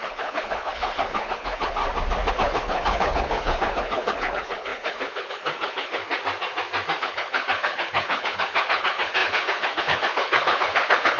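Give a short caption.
Steam locomotive sound for an HO scale model steam engine.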